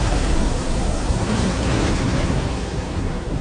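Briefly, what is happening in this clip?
Stormy sea: heavy waves surging and breaking, with wind.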